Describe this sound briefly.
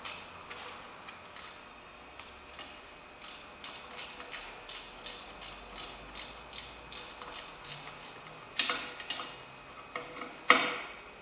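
A 1/4-inch drive ratchet clicking in a run of light strokes as it tightens the mounting bolts of a new rear drum-brake wheel cylinder, with two louder knocks of the tool against metal late on.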